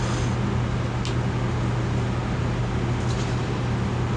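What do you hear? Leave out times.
Steady low hum with a hiss of moving air from a fan, and a few light clicks as papers and a pen are handled.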